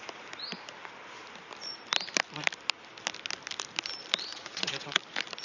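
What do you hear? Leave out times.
Outdoor ambience while the siren is silent: irregular light ticks and taps with a few short high chirps.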